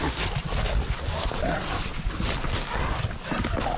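Young brown bears play-fighting: irregular scuffling and rustling in dry leaves and grass, with short grunts and a sharp knock near the end. The sounds of rough play, not a real fight.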